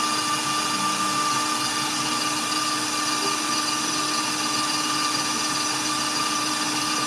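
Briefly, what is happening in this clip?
Electric stand mixer running steadily, its flat beater churning thick chocolate buttercream in a steel bowl.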